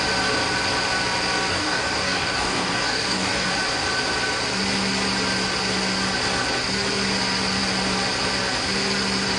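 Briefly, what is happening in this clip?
Countertop blender motor running on a liquid vegetable soup, pureeing in onions and garlic.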